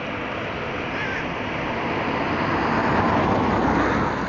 Sound effects > Vehicles
Car drives past. Crows in the background.
automobile, car, crows, drive, engine, vehicle